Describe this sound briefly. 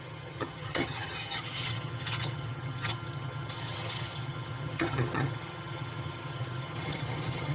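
Tofu pancake frying in oil in a nonstick pan, a steady sizzle.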